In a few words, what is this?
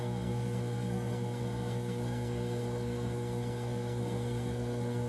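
potter's wheel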